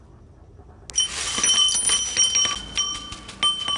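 Steel tools and parts clinking and ringing against each other and the concrete floor as they are laid down, starting about a second in with a run of sharp clinks.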